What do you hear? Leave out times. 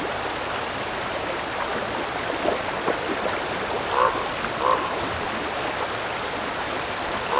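Fast river water rushing steadily over rocks.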